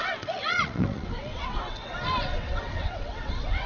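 Short, high-pitched shouts from players on the field carry over the pitch: a few calls in the first second and more at about two to three seconds in, over a low background rumble.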